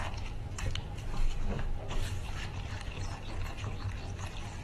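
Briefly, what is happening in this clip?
Silicone spatula stirring and scraping cocoa powder into a thick paste in a small pan, with irregular soft clicks and taps of the spatula against the pan's sides and bottom.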